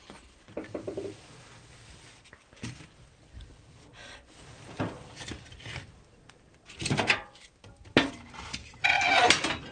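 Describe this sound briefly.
Clatter of kitchen work: irregular knocks, taps and scrapes of wooden and metal utensils, dishes and pans being handled.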